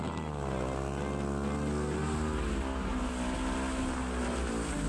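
Yamaha YFZ quad with a swapped-in Kawasaki Z650 engine revving hard during a rear-wheel burnout on wet asphalt, the revs rising and falling over and over. Near the end the pitch drops and climbs again as the quad pulls away.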